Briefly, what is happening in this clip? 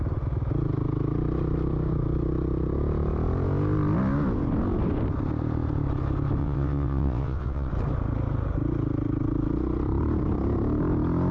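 Off-road motorcycle engine being ridden hard on a trail, the revs rising and falling over and over as the rider works the throttle and gears.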